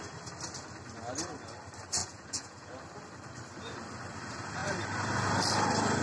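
Busy market-street background noise: a steady low rumble with voices underneath and a few sharp clicks, swelling louder near the end.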